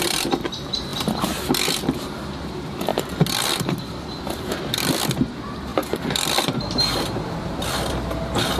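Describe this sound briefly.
Hand tools clinking and scraping on metal in short, irregular bursts as the bolts holding a seat frame to a van's steel floor are worked loose.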